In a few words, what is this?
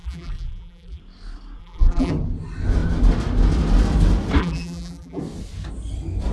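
elevator door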